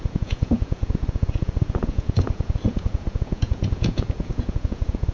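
Knife blade cutting into wood in short thumb-pushed carving strokes, each a brief dry scrape or tick, coming irregularly with a quick run of them a little after the middle. Under them runs a steady low pulsing hum, about ten pulses a second.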